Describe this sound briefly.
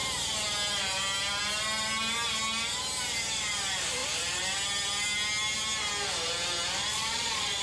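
Small electric angle grinder with a thin cut-off wheel cutting through the sheet-steel cab panel, cutting out a rippled section. Its high motor whine sags and recovers again and again as the wheel bites and eases.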